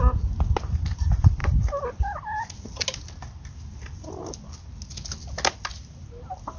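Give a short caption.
Hens clucking in short, soft calls while they peck food from a plastic dish, with many sharp beak taps and clicks.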